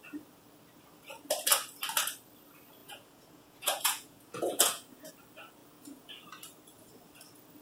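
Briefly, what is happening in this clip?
Aluminum foil tape being peeled, crinkled and pressed down onto a cardboard box.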